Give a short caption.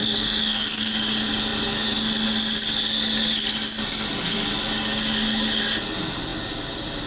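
Pegas scroll saw with a number 9 blade running.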